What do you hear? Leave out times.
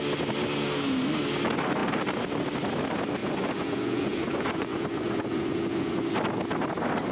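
Honda CBR150R single-cylinder four-stroke engine running on the road, its note stepping up and down in pitch several times as the throttle and gears change.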